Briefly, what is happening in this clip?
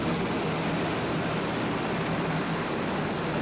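Sikorsky VH-60N Marine One helicopter running on the ground with its rotor turning: a steady noise of its twin turboshaft engines with fast, even rotor chop.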